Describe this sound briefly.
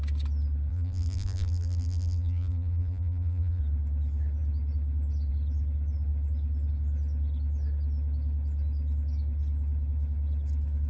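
Quail dust-bathing in a dish of fine bird sand mixed with diatomaceous earth, scratching and shuffling in the sand with a few short chirps, over a steady low hum.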